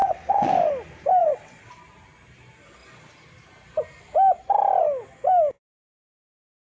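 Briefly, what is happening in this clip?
Spotted dove (tekukur) cooing.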